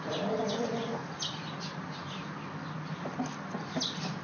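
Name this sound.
rooster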